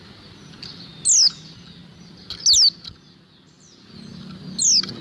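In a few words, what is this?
white-eye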